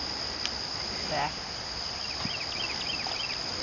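Insects, crickets or similar, singing steadily in a faint, high-pitched continuous drone at two pitches, with a few faint chirps in the second half.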